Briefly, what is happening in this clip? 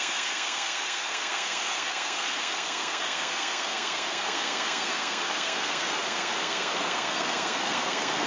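Water pouring over a stone dam spillway, a steady, even rush.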